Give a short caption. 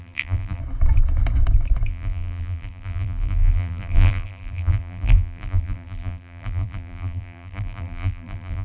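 Uneven low rumble of wind and movement noise on a body-mounted GoPro action camera, with a few sharp knocks.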